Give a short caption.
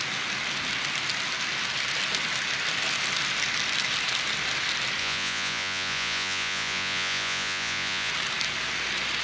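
N scale model coal train rolling past close by.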